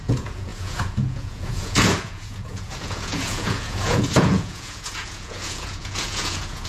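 Cardboard boxes and plastic packaging being handled and opened: rustling and scraping, with two heavier thuds about one and a half seconds in and again about four seconds in, over a steady low hum.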